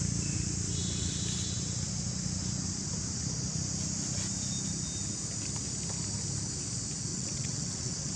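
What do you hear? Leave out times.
A continuous high-pitched chorus of insects buzzing.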